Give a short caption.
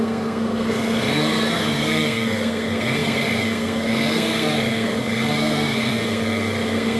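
Kobelco excavator's diesel engine running at a steady speed.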